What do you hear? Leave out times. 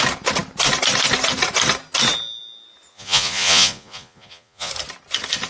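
Manual typewriter being typed on at a quick, uneven pace, each keystroke a sharp clack of the typebar striking.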